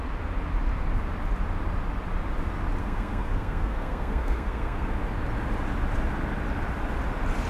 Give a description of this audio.
Recorded with a stereo pair of DPA 4060s and a Marantz PMD661.